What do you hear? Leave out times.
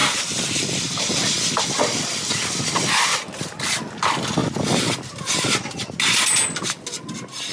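A hand float rubbing over fresh render on a wall, making a rough scraping hiss in uneven repeated strokes.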